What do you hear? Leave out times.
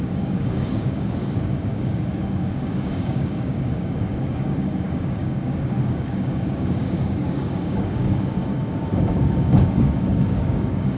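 Small car, a Daihatsu Ayla, driving through city traffic, heard from inside the cabin: a steady low rumble of engine and tyres.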